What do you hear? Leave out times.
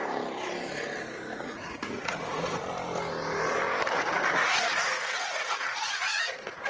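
Skateboard wheels rolling on a concrete ramp.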